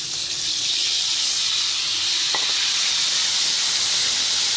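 Stuffed green chillies sizzling steadily and loudly in hot cooking oil in an iron kadhai, the whole batch just tipped in.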